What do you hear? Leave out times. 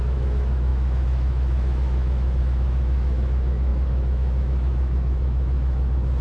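Boat engine droning steadily, heard from on board, a constant low hum with a hiss of wind and water over it.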